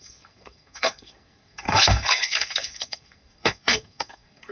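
Paper being cut and handled with scissors: a single click about a second in, a short crackly rustle around two seconds, then two sharp clicks near four seconds.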